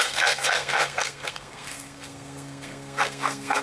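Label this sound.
footsteps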